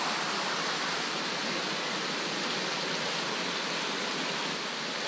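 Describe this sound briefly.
Steady rush of water from a rocky creek flowing over small cascades.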